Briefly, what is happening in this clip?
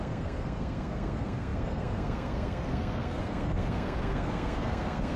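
Steady rushing of a large waterfall, with wind buffeting the microphone.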